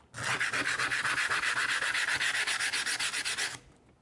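Sandpaper rubbed hard back and forth across a laminate flooring sample in rapid, even strokes for about three and a half seconds. It is a scratch test of the laminate's wear layer.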